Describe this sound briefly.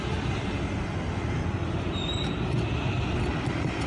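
Garden trowel scooping dry soil from a plastic tub and tipping it into a split-bamboo planter.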